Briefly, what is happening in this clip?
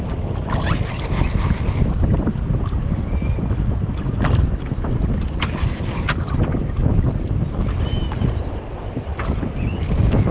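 Wind buffeting the microphone on a small boat at sea: a steady low rumble.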